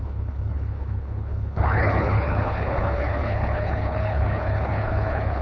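A tyre-test rig spinning a model racing car's wheel with a solid tyre. A whine starts suddenly about one and a half seconds in, glides in pitch for about a second, then holds steady as the wheel runs at speed.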